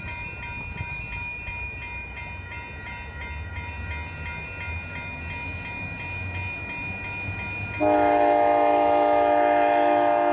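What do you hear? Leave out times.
Locomotive horn sounding a series of blasts.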